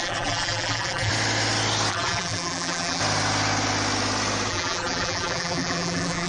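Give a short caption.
A heavy truck's engine running hard at a steady pitch as its chained wheels spin in snow.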